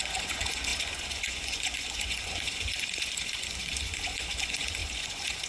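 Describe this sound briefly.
Underwater ambience picked up by a camera in a waterproof housing: a steady low rumble and hiss with scattered sharp clicks and a faint, broken hum.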